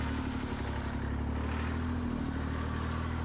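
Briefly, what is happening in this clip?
Massey Ferguson 200 Turf tractor's three-cylinder diesel engine running roughly on a temporary fuel can.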